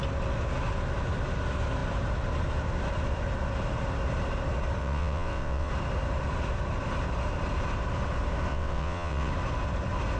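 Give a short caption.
Semi truck driving on the highway: a steady low engine and road rumble, with a constant whine-like tone riding on top and no change in speed or load.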